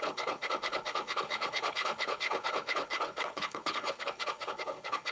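A coin scraping the scratch-off coating of a security label on a cardboard box, in rapid, even back-and-forth strokes.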